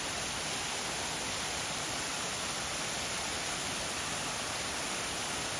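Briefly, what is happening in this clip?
Water rushing steadily as a small rocky stream cascades over stones.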